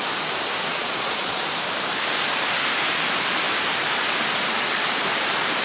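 A waterfall cascading down a stepped rock face: a steady, even rush of falling water, hissy rather than deep.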